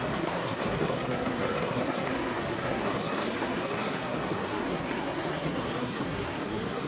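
Maple sap boiling hard in the stainless-steel pan of a sap evaporator: a steady, dense rushing and bubbling.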